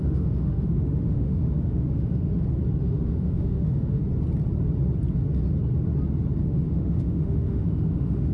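Steady low rumble inside an Airbus A330-300 passenger cabin: the constant drone of the engines and airflow, with no change in level or pitch.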